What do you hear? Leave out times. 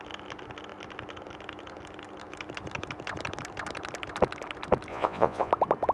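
Rapid fingertip tapping close to a microphone, a dense run of quick light clicks like typing, over a steady low hum.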